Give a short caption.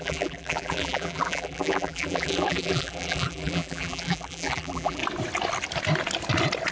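Several animals noisily lapping and slurping milk, a steady run of wet smacking and sloshing sounds with the odd grunt.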